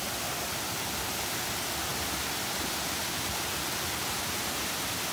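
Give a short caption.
Steady, unbroken rush of falling water, like a waterfall.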